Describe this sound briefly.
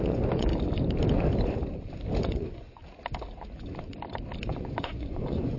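Mountain bike rolling over a dirt trail, heard from a camera mounted on the bike: a steady low rumble of tyres and wind, with scattered sharp clicks and rattles from the bike.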